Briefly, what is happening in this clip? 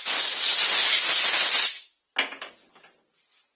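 Compressed-air blow gun blowing off wooden workpieces.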